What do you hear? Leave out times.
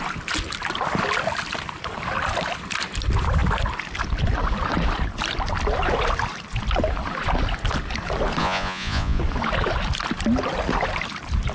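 Kayak paddle strokes through calm water, with water splashing and dripping off the blades and small clicks and knocks.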